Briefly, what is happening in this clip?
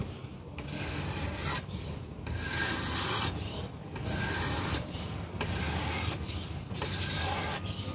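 An 800-grit whetstone on a guided-rod knife sharpener being stroked along the edge of a clamped folding knife blade.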